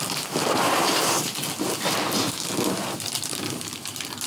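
Crinkling and rustling of handled material, loudest about a second in, then fading into scattered small clicks and rustles.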